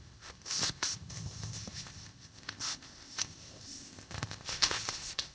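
A sheet of paper being creased by hand along a fold: short dry rubbing swishes and scattered sharp crackles and taps.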